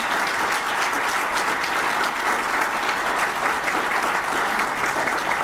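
Audience applauding: many people clapping at once, loud and steady.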